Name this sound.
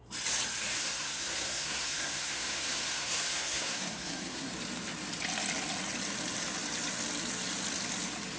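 water tap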